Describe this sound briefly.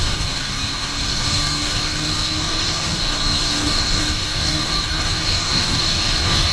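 Aprilia RS4 125's single-cylinder four-stroke engine heard from the rider's seat, with wind buffeting the microphone.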